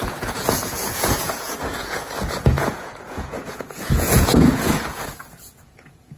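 Paper towel rustling and crumpling as a cat paws at and tussles with a kitchen roll, with a few knocks of the roll against the tabletop, the loudest about four and a half seconds in. The rustling stops about five and a half seconds in.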